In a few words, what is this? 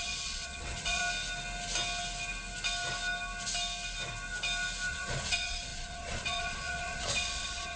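steam locomotive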